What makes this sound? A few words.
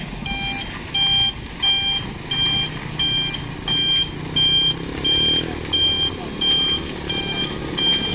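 reversing alarm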